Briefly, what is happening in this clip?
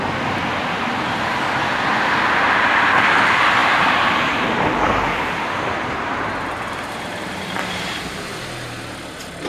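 A road vehicle passing by.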